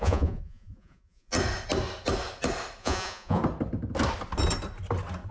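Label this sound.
wooden boards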